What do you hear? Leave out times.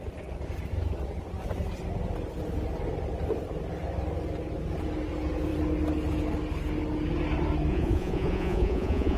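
A steady low rumble throughout.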